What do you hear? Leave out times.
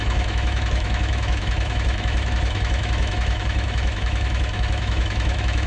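Narrowboat diesel engine running steadily with an even, low-pitched chug.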